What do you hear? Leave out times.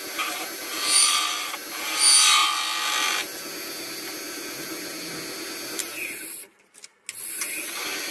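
Hand-held turning tool cutting a spinning brass bar on a woodturning lathe.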